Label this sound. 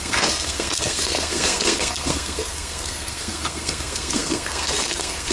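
hooked fish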